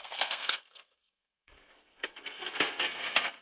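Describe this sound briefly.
Noisy clatter with many sharp clicks and knocks, in short clips that cut off abruptly.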